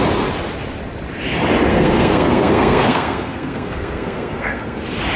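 Ocean surf breaking and washing up the beach, swelling as a wave comes in about one and a half seconds in, easing off, then building again near the end.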